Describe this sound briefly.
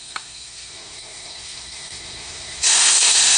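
Compressed-air blowgun blowing out a small lawn mower carburetor after a rinse, to clear dirt from its fuel passages. A faint hiss and a small tick come first.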